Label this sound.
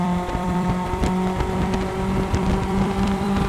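race car engine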